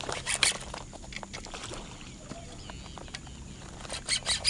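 Fishing reel being cranked to retrieve a lure, in short spells of quick ticking and whirring.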